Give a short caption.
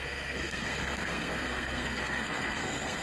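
Underwater ambience: a steady low hum and hiss.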